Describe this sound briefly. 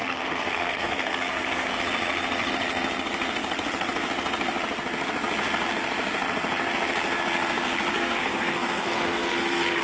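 Helicopter's rotor and engine growing steadily louder as it approaches.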